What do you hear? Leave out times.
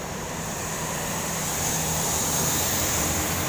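Road traffic noise.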